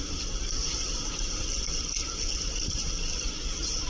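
Lazy-river water lapping and trickling against a camera held at the surface, with a short knock about three seconds in.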